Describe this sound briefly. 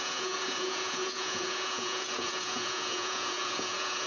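Electric hand mixer running steadily, its beaters whipping chilled whipping cream in a metal bowl: a constant motor whine with no change in speed.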